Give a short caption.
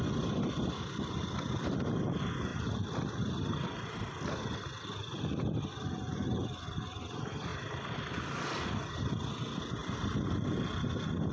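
Motor scooter running while being ridden, with its engine noise mixed with wind buffeting the microphone in a steady, fluctuating rumble.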